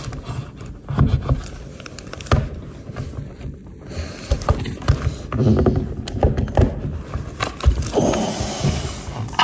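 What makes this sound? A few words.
plastic wrap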